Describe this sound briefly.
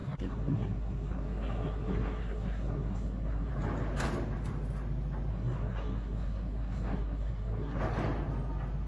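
Heavy construction machinery running in a tunnel, with voices in the background and a few sharp knocks.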